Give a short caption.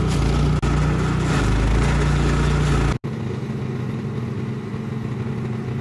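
Small petrol engine of a walk-behind stump grinder running hard while its cutter wheel grinds into a tree stump.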